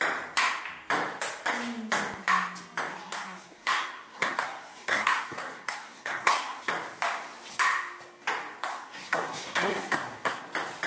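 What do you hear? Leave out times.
Table tennis rally.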